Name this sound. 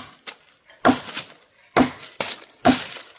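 chopping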